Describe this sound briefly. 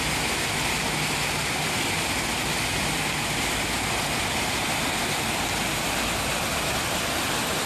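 Waterfall cascading over rocks into a pool: a steady rush of water with no breaks.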